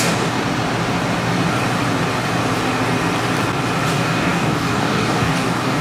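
A steady mechanical hum, with a single click about a quarter of half a second in.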